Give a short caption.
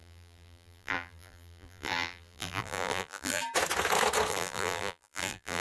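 Water poured from a glass bottle into a steel tumbler over a tea bag.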